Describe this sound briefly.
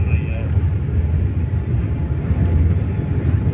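Steady low rumble of a twin-engine jet airliner taxiing on the ground, heard from inside the passenger cabin.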